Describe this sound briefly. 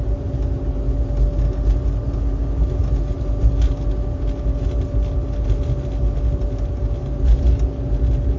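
Car engine and road noise while driving: a steady low rumble with an even engine hum that holds the same pitch, at a constant cruising speed.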